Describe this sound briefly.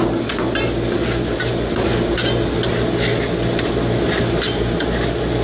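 Two metal spatulas chopping and scraping Flamin' Hot Cheetos popcorn into rolled-ice-cream base on a frozen steel cold plate: rapid clicking blade strikes on the steel, in spells of faster, louder chopping with lighter scraping between. A steady low hum runs underneath.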